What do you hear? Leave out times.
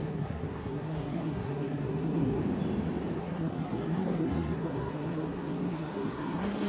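Steady low drone of the Mega Regina ferry's engines while it manoeuvres to dock.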